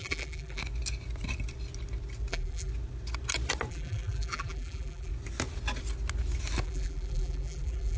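Scattered small clicks and taps of a OnePlus 3T's parts (frame, flex cable, LCD panel) being handled during disassembly, a cluster of louder clicks a little past the middle, over a steady low hum.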